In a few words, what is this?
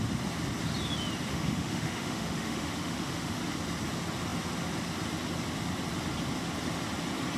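traffic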